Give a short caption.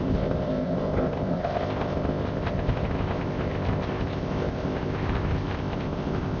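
Harley-Davidson motorcycle riding at speed: the engine running steadily under heavy wind buffeting on the microphone.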